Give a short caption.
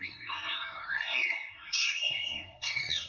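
Monkeys giving a rapid series of short, high-pitched squeals and chirps that slide up and down in pitch.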